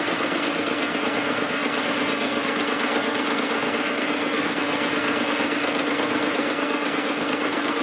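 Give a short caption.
Metal lathe running at 460 RPM with a carbide insert taking a hand-fed turning cut on a steel spur gear, a steady machine hum with many overtones.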